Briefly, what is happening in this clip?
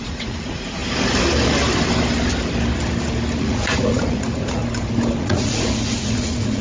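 Handling noises as a fish is worked on a plastic cutting board: about eight scattered sharp knocks and clicks.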